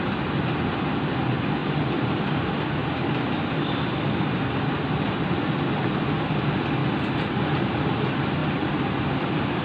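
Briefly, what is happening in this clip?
Steady rushing background noise, even throughout, with no distinct events standing out.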